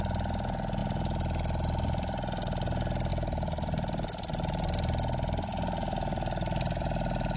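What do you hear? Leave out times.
Boat engine running steadily at low speed.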